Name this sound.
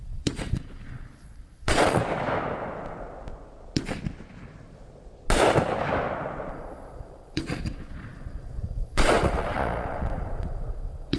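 firework cake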